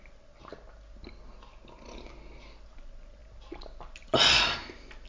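A person drinking from a glass: faint sips, swallows and small mouth sounds. About four seconds in comes one loud, breathy exhale lasting about half a second.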